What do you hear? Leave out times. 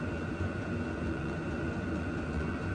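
Vevor 8 kW diesel heater running at full output.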